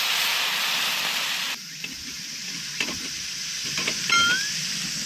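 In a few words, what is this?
frying food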